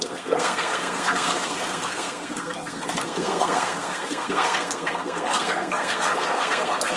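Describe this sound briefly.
Sewage welling up out of a wall-mounted drinking fountain's drain and running down the wall onto the floor, a steady, uneven splashing of water. The drain has no backflow valve, and a sudden heavy rain is forcing sewage back up through it.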